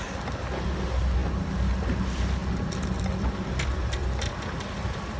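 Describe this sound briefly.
Small boat's engine running steadily at slow trolling speed, a low rumble with wind buffeting the microphone and water washing past the hull. A few short, sharp clicks from handling the caught fish stand out over it.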